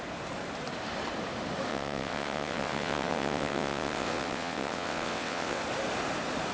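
Ocean surf breaking and washing up the beach: a steady rush that swells a little in the middle and eases near the end.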